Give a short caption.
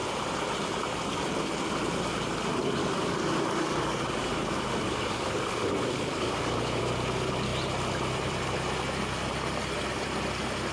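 Steady rush of flowing water.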